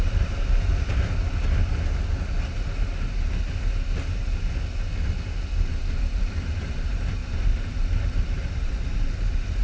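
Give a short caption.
BMW motorcycle ridden at highway speed: wind rushing over the microphone on top of the engine and road rumble.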